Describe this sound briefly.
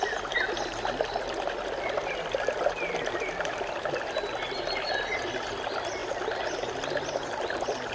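Shallow forest stream running over rocks and pebbles: a steady babble of water with many small splashes and gurgles.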